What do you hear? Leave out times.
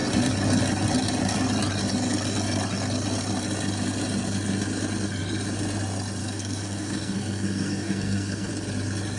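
InSinkErator model 66 garbage disposal running with a steady motor hum.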